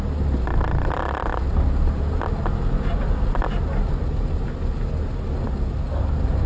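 Low, steady engine and road rumble inside a moving car, with a short rush of louder noise about half a second in and a few sharp clicks later on.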